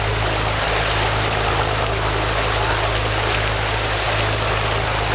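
A boat's engine running steadily with water rushing past the hull, heard from on board: a constant low hum under an even wash of noise.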